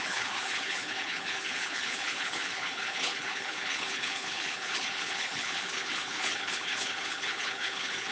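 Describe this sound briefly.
Wire balloon whisk beating a thick flour-and-egg batter in a large stainless steel bowl, with fast, continuous clicking and scraping of the wires against the steel. Under it runs a steady mechanical hum.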